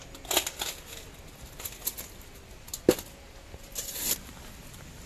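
Hands scrubbing and scraping in a steel plate by a hand pump: soft scrapes and rustles, light clinks, and one sharp knock on the metal a little past halfway.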